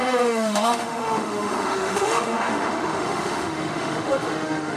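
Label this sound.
sports car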